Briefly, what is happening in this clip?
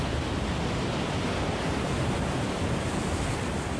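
Ocean surf breaking and washing around pier pilings, a steady rush of water.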